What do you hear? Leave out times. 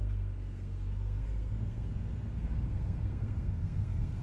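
Low, steady rumble of a car driving, with road and wind noise heard from inside the car.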